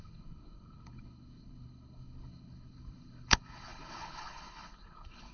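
Baitcasting reel: a single sharp click about three and a half seconds in as the reel is put back in gear, then the reel being wound in two stretches with a short pause between.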